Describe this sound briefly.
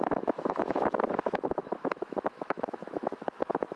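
Wind buffeting the microphone of a camera moving past at vehicle speed: a loud rush broken by dense, irregular crackling pops.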